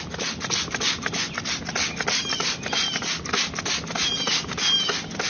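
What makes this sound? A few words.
spray bottle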